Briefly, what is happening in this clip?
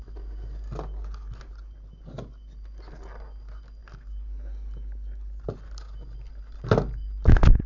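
Handling noise on a wooden workbench as a tape-wrapped transformer and its wires are shifted aside: small clicks and rustles.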